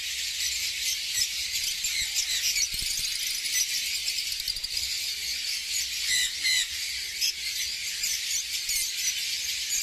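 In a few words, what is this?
lovebird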